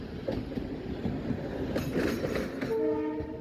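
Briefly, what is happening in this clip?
Passenger train approaching and rolling past close by.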